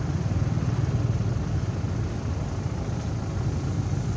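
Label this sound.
ambient noise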